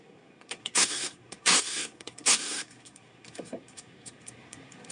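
A 12-volt cordless drill/driver running in three short bursts, backing out the cam retainer bolts on a cylinder head. After that come a few faint metallic clicks of the bolts being handled.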